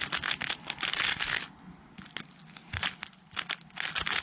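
A MoYu RS3M 2020 magnetic 3x3 speedcube being turned at speed through a PLL algorithm: bursts of rapid plastic clicks and clacks as the layers turn, with short pauses between groups of turns.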